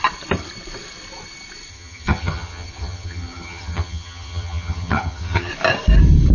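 Scattered clinks and knocks of glassware and dishes being handled on a kitchen counter, about eight sharp ticks spread out. About six seconds in, a loud low rumbling sound starts suddenly.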